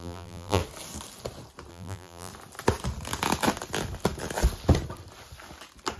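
Black plastic wrapping and packing tape crinkling and tearing as a taped cardboard box is pulled open by hand, with a string of sharp cracks and knocks, the loudest about 0.5, 2.5 and 4.5 seconds in.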